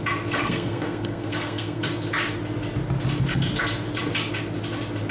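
Vegetable frying oil in a pan beginning to heat, giving faint, irregular crackling and ticking over a steady low hum.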